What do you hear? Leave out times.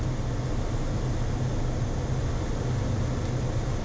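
Steady flight-deck noise of a Boeing 737-400 on approach: air rushing past the cockpit over a low, even engine hum.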